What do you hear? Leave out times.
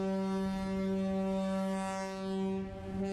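Ship's horn sounding one long, steady blast during the ship's launch down the slipway on rubber airbags.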